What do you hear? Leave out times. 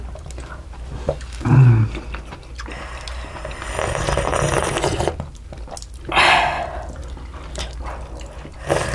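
Several people eating pollack stew.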